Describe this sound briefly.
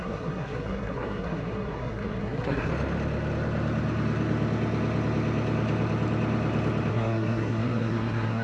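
Boat engine running steadily.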